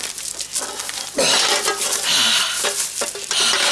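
Newspaper rustling and crinkling as it is handled and unfolded, starting about one and a half seconds in.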